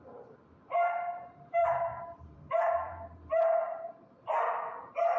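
A dog barking, six loud barks about a second apart.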